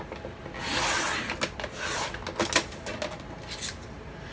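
A sheet of cardstock slid across a plastic paper trimmer: one scraping slide lasting about a second, followed by a few light clicks and taps as the card is handled.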